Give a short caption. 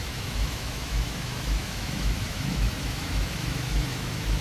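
Steady hiss of rain and tyres on a wet street, with cars passing as a rumble that swells and fades, and frequent low thumps throughout.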